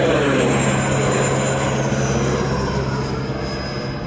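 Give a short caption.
Whine of an E-flite F/A-18D radio-controlled electric ducted-fan jet in flight.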